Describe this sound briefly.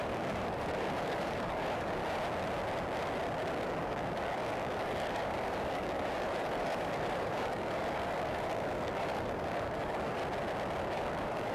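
Motorcycle riding at a steady cruise: the engine and rushing wind on the microphone make a loud, unchanging noise.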